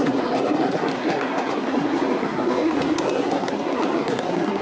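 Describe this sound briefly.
Riding cars of a ride-on miniature railway rolling along the track: a steady rattling clatter of wheels on the rails.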